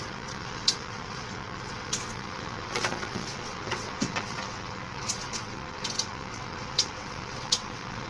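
Rose stems being handled and cleaned of leaves: scattered sharp clicks and snaps at irregular intervals, about one a second, over a steady low hum.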